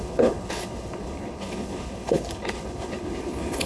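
A cane banneton basket, held upside down, tapped to knock out excess flour: two quick knocks close together at the start and a lighter one a little past two seconds in.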